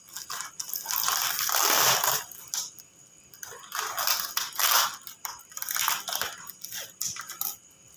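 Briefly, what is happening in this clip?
Plastic bag wrapping crinkling and rustling as a parcel is unwrapped by hand, with scattered sharp tearing sounds.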